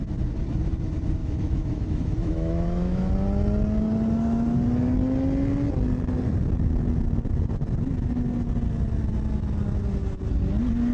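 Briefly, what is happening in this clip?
Inline-four sportbike engine heard from the rider's seat at road speed, its pitch climbing and falling with the throttle several times, with a couple of sudden drops in pitch, over a steady rush of wind.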